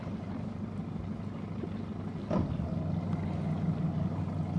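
Boat motor running steadily at an even pitch, with one brief sharp knock about halfway through.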